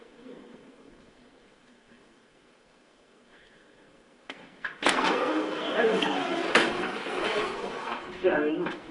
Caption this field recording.
A recording made while learning about using a stereo shotgun microphone. I climbed up 4 flights of stairs in the Glass tank and took the lift back down. liked the echo in the stairwell and the sense of volume of the spaces.